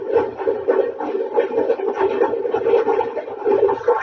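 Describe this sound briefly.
Steam locomotive 7470 working hard, its exhaust chuffing in a quick, uneven beat. It sounds boxy and dull, as if played back through a television speaker in a room.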